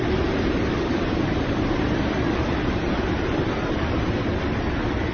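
Seawater surge rushing across a beach: a steady, unbroken rush of moving water.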